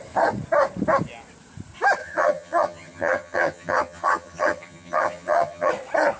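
Dog barking over and over in a steady rhythm, about three barks a second, with one short pause about a second in.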